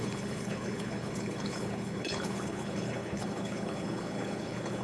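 A person chewing a bite of a bacon and omelette sandwich on a brioche bun: faint soft clicks over a steady low hum. One sharper click comes a little over two seconds in.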